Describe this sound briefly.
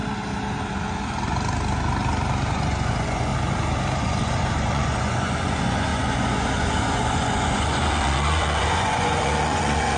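New Holland 5620 tractor's diesel engine running under load as it pulls a loaded trolley across a field, growing steadily louder as it comes close.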